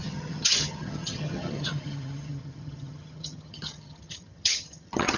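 Pliers gripping and twisting steel fence wire in the end of a PVC pipe: a string of sharp metallic clicks and snaps, a strong one under a second in and two more near the end. A low steady hum underlies the first couple of seconds.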